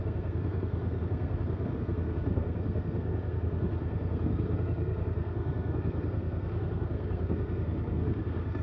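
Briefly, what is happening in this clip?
Engine idling steadily.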